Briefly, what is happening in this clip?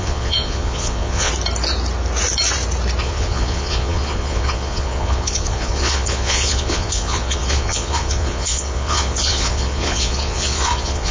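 Close-up eating sounds of thick noodles: wet slurps, lip smacks and chewing, with many scattered sharp clicks, some from wooden chopsticks against the plate.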